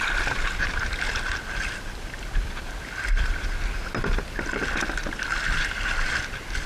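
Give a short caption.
Shallow water swishing around a wading angler's legs, a steady hiss, with irregular dull thumps on the microphone.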